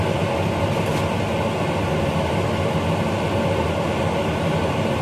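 Steady mechanical hum with a rush of air from a running fan, even throughout with a few faint steady tones in it.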